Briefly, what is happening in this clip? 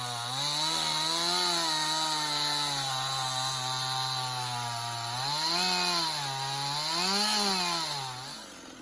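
Stihl MS 271 two-stroke chainsaw cutting into a wooden log.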